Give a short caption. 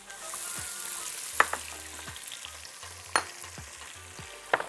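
Chopped onion sizzling as it drops into hot oil in a pot and is stirred.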